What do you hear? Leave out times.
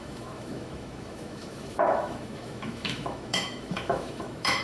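Metal fork mashing overripe bananas in a glass mixing bowl, clinking against the glass in irregular taps.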